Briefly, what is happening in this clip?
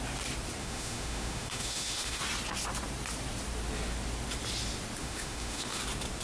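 Glossy catalog pages being handled and turned by hand.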